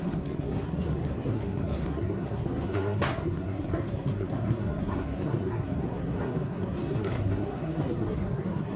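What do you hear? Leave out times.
Indesit IDC8T3 condenser tumble dryer running, its motor and fan giving a steady hum with a held tone as the drum turns.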